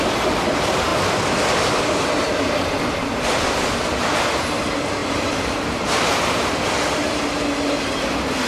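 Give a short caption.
Freight train of autorack cars rolling past a grade crossing: steady, loud noise of steel wheels on rail, with irregular clicks as the wheels pass over rail joints.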